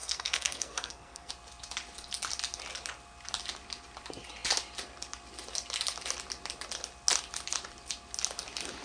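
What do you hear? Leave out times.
Small plastic Shopkins blind bag crinkling and tearing as it is pulled open by hand from a small cut hole, in irregular crackles.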